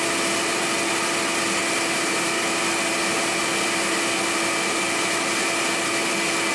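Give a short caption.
Vacuum nozzle held at the cutter runs together with a CNC-converted Central Machinery milling machine cutting a graphite mold. A loud, unbroken drone with a few constant pitched tones in it.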